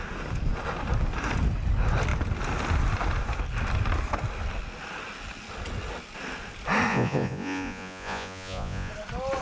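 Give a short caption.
Mountain bike riding down a dirt trail: tyres rolling over dirt and the bike rattling over bumps.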